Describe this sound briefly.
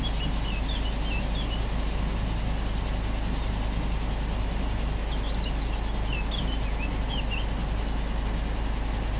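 Steady low rumble of the heavy camper van's engine.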